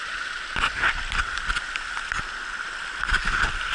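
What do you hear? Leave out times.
Shallow rocky stream rushing steadily over stones and through a sluice box.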